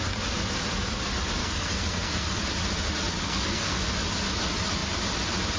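Steady rushing, rumbling noise of wind buffeting the microphone outdoors, heaviest in the low end.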